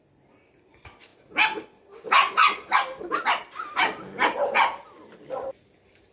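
A dog barking in a quick run of about ten barks, starting about a second in and stopping a little over a second before the end.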